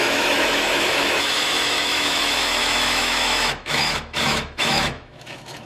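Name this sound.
jigsaw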